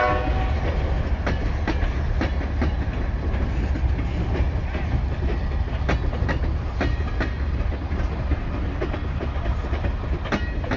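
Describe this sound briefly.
Freight locomotive horn sounding two long blasts, a short one and a long one: the standard grade-crossing warning signal. Underneath it the freight cars of a CSX train rumble and clickety-clack past steadily.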